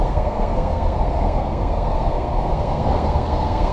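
Steady rumble inside a diesel passenger train running along the track.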